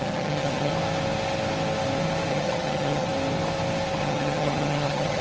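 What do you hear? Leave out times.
Homemade belt sander running steadily, its 2800 rpm electric motor driving the sanding-belt rollers directly at 1:1: an unbroken machine hum with a constant whine above it.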